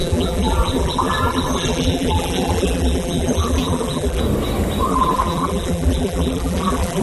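Outdoor ambience with animal calls: a rapid series of short, high, falling chirps, about four a second, that stops about five and a half seconds in, with a few shorter, lower calls scattered between them.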